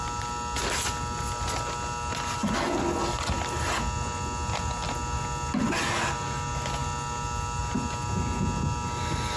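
Putty knife scraping softened paint and stripper sludge off a car body panel in a few short strokes, with newspaper rustling as the gunk is wiped off onto it; a sharper knock about five and a half seconds in. A steady electrical hum runs underneath.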